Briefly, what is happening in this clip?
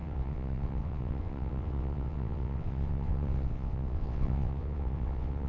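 Route bus heard from a passenger seat inside the cabin: a steady engine drone with level whining tones over it, running without a break, with a few faint rattles.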